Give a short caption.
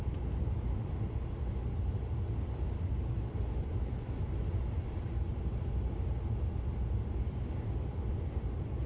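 Steady low rumble of a heavy truck cruising on a motorway: engine and tyre noise heard inside the cab.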